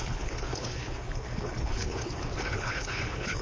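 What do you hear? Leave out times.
Wind rumbling on the microphone over the wash of a shallow stream.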